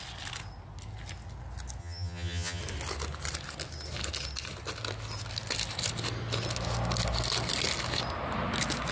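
Paper pollen bag being handled, crinkling and rustling in quick, irregular crackles that grow denser and louder from about two and a half seconds in.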